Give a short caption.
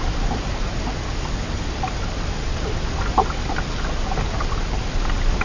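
Kayak paddle strokes in the water, a few light splashes and drips, over a steady low rumble.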